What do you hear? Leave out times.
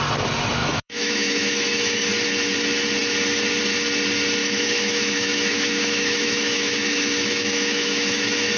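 Steady machinery drone of a ship's engine room: two constant hum tones over an even hiss, unchanging throughout.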